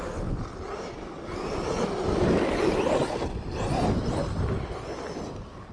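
Arrma Outcast 8S EXB brushless electric RC truck driving hard across dirt and sand, its tyres churning loose ground. The noise builds to a peak about two and a half seconds in, then eases off.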